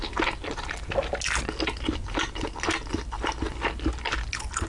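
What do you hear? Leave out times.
Close-miked biting and chewing of thin-crust cheese pizza, a steady run of crisp crunches and wet chewing clicks.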